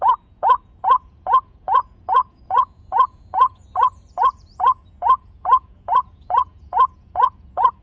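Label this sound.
bird call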